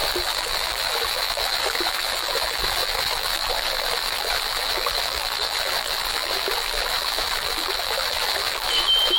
中路坑溪, Puli Township - Walking along the stream
Walking along the stream, The sound of water streams, Bird calls, Crowing sounds, Cicadas cry